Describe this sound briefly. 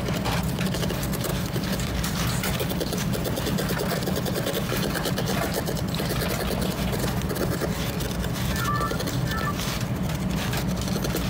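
Felting needle stabbing again and again into a wool ball against a foam pad.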